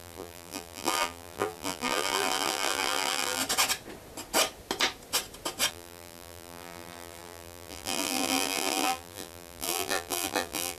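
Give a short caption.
Small wooden-handled file rasping in the slot of a thin wooden part, in bursts of short strokes.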